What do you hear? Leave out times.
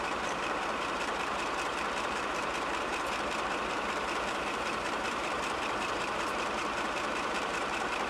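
Class 35 Hymek diesel-hydraulic locomotive D7076.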